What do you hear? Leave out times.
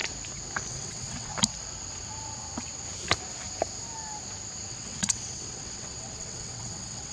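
A steady, high-pitched insect chorus drones throughout.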